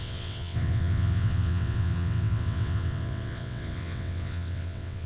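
Diesel freight locomotives passing at close range, with a steady low engine drone that jumps abruptly louder about half a second in.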